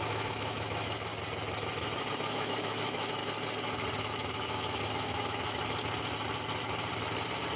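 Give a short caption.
Two drag-racing cars, a Ford Thunderbird and a Fox-body Mustang, idling loudly and steadily at the starting line.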